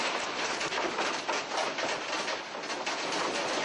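Continuous loud rattling and clattering of office furniture, shelving and equipment shaken by a strong earthquake.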